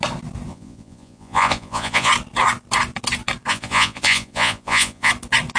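Plastic spoon stirring sticky glue-and-shaving-cream slime in a plastic bowl as contact solution starts to set it: quick, even wet strokes, about three or four a second, beginning one and a half seconds in.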